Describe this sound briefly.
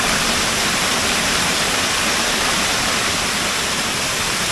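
A narrow waterfall pouring down a rock face into a pool.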